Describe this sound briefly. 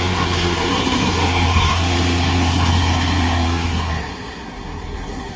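Diesel engine of a Jungheinrich DFG670 forklift running, speeding up and settling back several times as the truck is worked.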